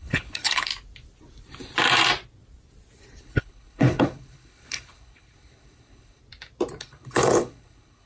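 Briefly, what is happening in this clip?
AA rechargeable batteries and the battery compartment of a Sea & Sea YS-D2 underwater strobe being handled during a battery swap.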